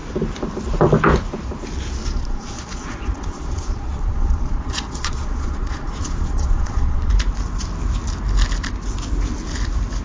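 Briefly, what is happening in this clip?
Tip of a small screwdriver scraping and picking crusty rust and grime out of the threads of a brake caliper bolt: faint, irregular metal scratches and clicks.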